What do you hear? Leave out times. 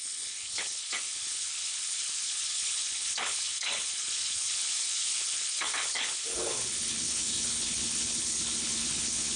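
Plasma cutter cutting steel plate.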